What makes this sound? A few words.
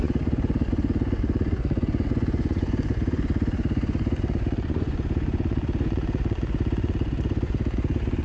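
motorcycle engine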